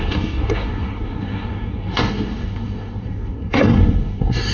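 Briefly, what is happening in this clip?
Door and movement sounds.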